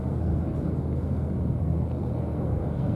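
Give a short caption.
Steady low engine hum from an unseen running engine, unchanging throughout.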